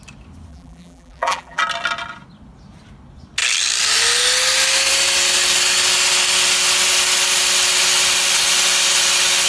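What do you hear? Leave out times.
Corded angle grinder with a sanding disc grinding the edge of a bolt-on over-fender.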